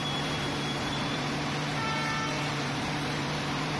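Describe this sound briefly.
High-pressure water jet hissing as it washes the railway track, over a steady low machine hum.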